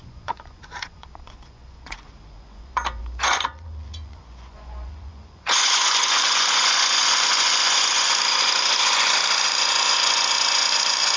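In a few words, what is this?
impact wrench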